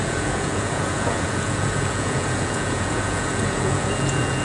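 Wire-cut EDM machine running in a cut: a steady machine hum with the hiss of working fluid pouring and splashing over the workpiece. A thin, steady high whine comes in near the end.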